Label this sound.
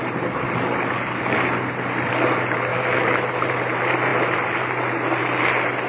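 rushing water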